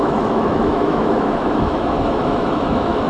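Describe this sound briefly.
Riding noise on an electric bike at speed.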